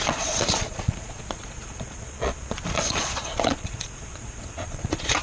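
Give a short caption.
Sheets of paper, a clear plastic ruler and a pen being handled and repositioned: scattered irregular taps and clicks with short rustles of paper.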